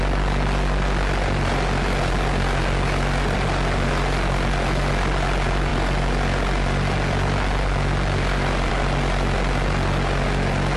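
V-1 flying bomb's Argus pulse-jet engine buzzing steadily: a constant low drone with hiss over it, holding the same level throughout.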